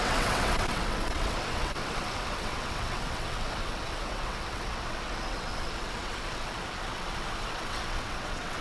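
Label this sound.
road traffic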